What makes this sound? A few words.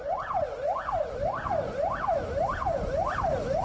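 siren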